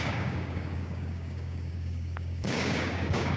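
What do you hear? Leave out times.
Aerial firework shells bursting overhead.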